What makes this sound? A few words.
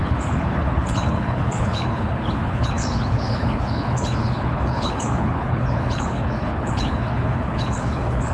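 songbird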